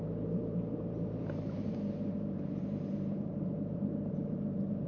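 Outboard motor on a canoe running steadily, a constant low drone with a light hiss of water and air over it.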